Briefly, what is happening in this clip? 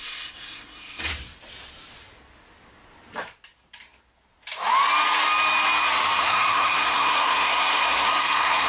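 A hand rubbing and wiping across a painted board, with irregular scuffs and scattered light taps.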